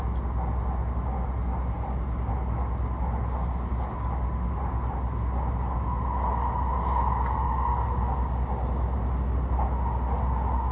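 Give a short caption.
Steady running noise of an E7/W7-series Hokuriku Shinkansen train at speed, heard inside the passenger cabin: a constant low rumble under an even rushing hiss.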